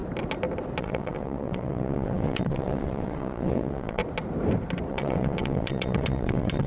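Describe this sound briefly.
Wind rushing over a helmet camera's microphone as a skier runs down a groomed slope, a steady low rush, with the skis scraping on firm snow.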